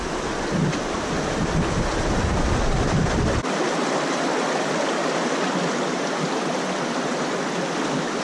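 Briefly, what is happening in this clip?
Steady outdoor rushing noise.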